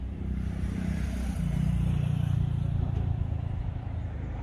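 A motor vehicle's engine passing by: it grows louder over the first two seconds, holds, then fades.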